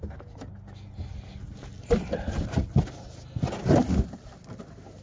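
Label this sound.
power saw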